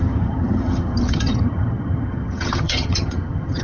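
Light metallic clinks and rattles of burnt metal scraps, melted aluminium fragments among the ash, as a hand sifts through the debris: a couple of clinks about a second in and a quick cluster near three seconds.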